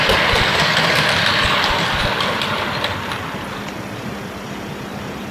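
00 gauge model trains running on the layout: a steady electric whir with a few faint, irregular clicks of wheels over rail joints. The whir thins out after about three seconds.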